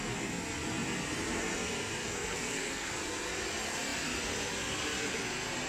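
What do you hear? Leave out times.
Steady rush of fast-flowing river water, with a swimming dog splashing and churning the water.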